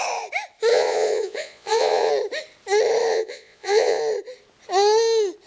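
Baby crying in short wails that come about once a second.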